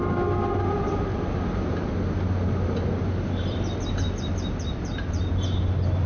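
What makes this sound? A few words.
train horn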